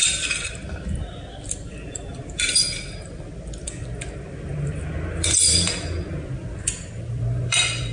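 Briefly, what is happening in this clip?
Sparse, light clicks and clinks of ceramic crockery, a serving bowl touching a plate of couscous as vegetables are tipped on. There are about six short knocks.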